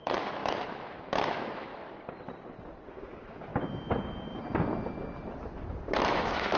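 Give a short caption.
Many fireworks going off at once across a town: a near-continuous run of bangs and crackles, each echoing away.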